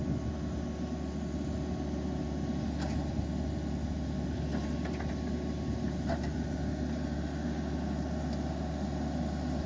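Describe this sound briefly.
Jacobsen R-311T commercial rotary mower's diesel engine running steadily as the machine drives around. A faint higher whine comes and goes a few times.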